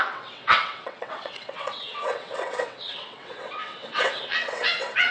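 Dogs barking: short, high-pitched barks, several in quick succession about three and a half to four and a half seconds in.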